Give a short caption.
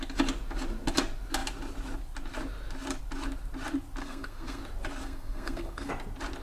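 Irregular light metallic clicks and taps of a small open-end wrench and nuts on a threaded stud, as a double nut is snugged on a plastic taillight housing.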